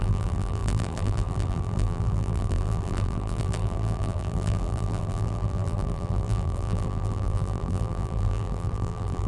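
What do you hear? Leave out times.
Heathrow pod, a small driverless electric car on rubber tyres, running along its elevated guideway, heard from inside the cabin: a steady low rumble with two steady whining tones and many small clicks and rattles.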